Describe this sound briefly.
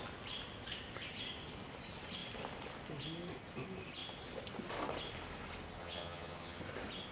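Steady high-pitched insect trill, like crickets.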